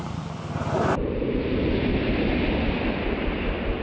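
2021 Kawasaki KLX300 single-cylinder dual-sport motorcycle riding up a gravel road and pulling in right beside the camera, engine running under a dense hiss of wind and tyres on gravel. It grows louder about a second in as it closes.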